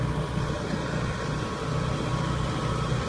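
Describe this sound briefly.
Kubota DC70 combine harvester's diesel engine running steadily as the tracked machine drives along.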